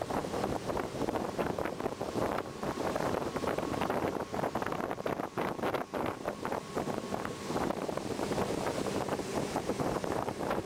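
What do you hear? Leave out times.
Motorboat running at speed: engine and rushing water under heavy wind buffeting on the microphone.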